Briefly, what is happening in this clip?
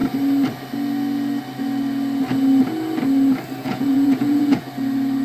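Makerbot Replicator 3D printer running a print.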